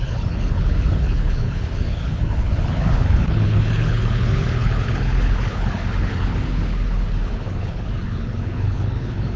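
Motor vehicle noise: a steady low engine rumble with road and traffic hiss, swelling slightly about four seconds in.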